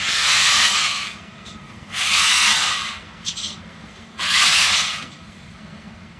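App-controlled toy rock-crawler car's small electric drive motors and gears whirring in three bursts of about a second each as it is driven in short runs over artificial grass.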